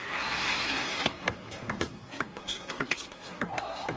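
Crowd noise in a large hall dies down about a second in, then a rally begins: a celluloid table tennis ball clicking back and forth off the rubber of the bats and the table top, about two hits a second.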